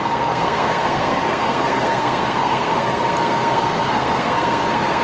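Steady running noise of fire engines idling, with a constant high-pitched tone running through it.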